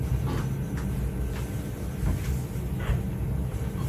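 A low, steady rumble with a few faint clicks.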